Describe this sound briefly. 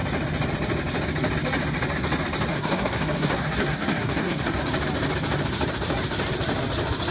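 Heavy tractor-pull machinery running.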